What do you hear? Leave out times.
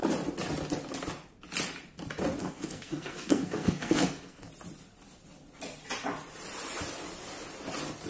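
A cardboard box being opened by hand: its flaps scraping, flexing and being folded back, in irregular bursts of handling noise.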